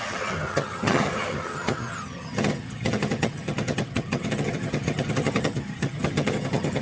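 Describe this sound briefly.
Trials motorcycle engine revving in repeated short blips, its pitch rising and falling, mixed with sharp clattering knocks as the bike hops onto and off obstacles. A voice can be heard in the mix.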